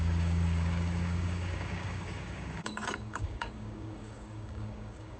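A few sharp metallic clinks close together about two and a half to three seconds in, from a chainsaw and tools being handled, over a steady low hum that fades away in the first half.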